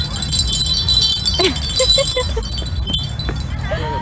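Metal chimes tinkling, with many high ringing tones overlapping throughout, over a low rumble.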